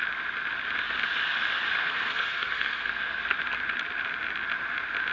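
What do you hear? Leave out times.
Steady rushing of wind on the microphone and bicycle tyre noise on a wet road while riding.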